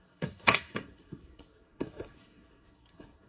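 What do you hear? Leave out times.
Children eating snacks: scattered sharp clicks and short crunchy bursts of chewing and handling.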